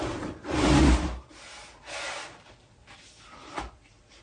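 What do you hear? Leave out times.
Interlocking foam floor mat rubbing and sliding over a wooden workbench as its silicone-coated puzzle edges are pushed back together.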